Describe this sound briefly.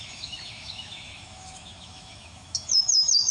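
Songbird singing.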